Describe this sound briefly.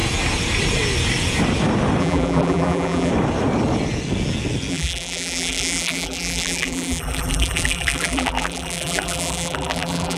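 Mountain bikes riding fast down a dirt trail.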